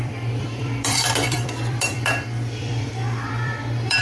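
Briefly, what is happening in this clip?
Dishware and utensils clinking as a salad dish is handled.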